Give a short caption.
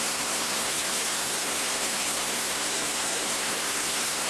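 Steady rushing hiss of air being drawn through heating ductwork during duct cleaning, constant in level with no breaks.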